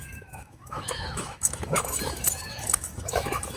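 Husky and other dogs vocalizing as they play-wrestle: a busy run of short whines and yips that rise and fall in pitch, overlapping one another.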